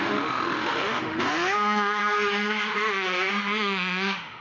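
Small dirt bike engine revving hard, climbing in pitch about one and a half seconds in and holding high and steady, then fading quickly near the end as the bike rides away.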